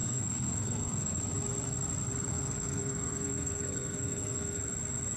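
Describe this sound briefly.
Insects, such as crickets, trilling in one steady high-pitched tone, over a faint low background hum.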